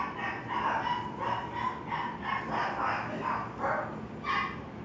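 Dogs barking over and over in a quick, steady run, about two to three barks a second.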